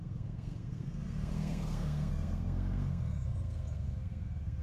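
Motorcycle engines running, one revving up and swelling to its loudest as it passes close about two seconds in, then settling back.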